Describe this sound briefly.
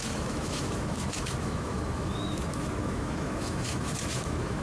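Shiba Inu mother and her puppy scuffling on dry grass and fallen leaves: soft rustling and scattered light clicks of paws.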